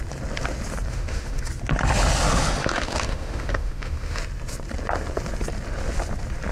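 Hands squeezing and crumbling powdery gym chalk: soft crunching and crackling. There is a denser gritty rustle from about one and a half to three seconds in, and a few sharp single crunches, the clearest near the middle and about five seconds in.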